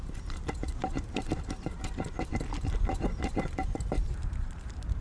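A long wooden pestle pounding in a stone mortar (rolu), crushing coriander into a coarse bottle gourd chutney. It makes a quick, even run of dull strikes, several a second, and stops about four seconds in.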